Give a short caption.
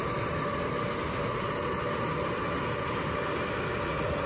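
Washworld car wash's Power-Rain blower dryers running with a steady rush of air and a faint whine.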